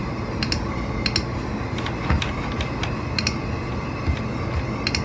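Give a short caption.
A handful of faint, sharp clicks scattered over a low background hiss, most coming in quick pairs, as from computer keys or buttons being pressed.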